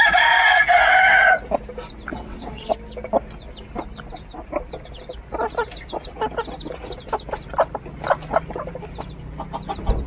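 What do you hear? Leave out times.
Chickens clucking.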